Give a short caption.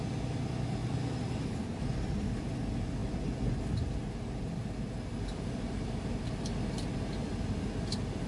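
Car cruising at a steady speed on a highway: steady engine hum and tyre road noise heard from inside the cabin.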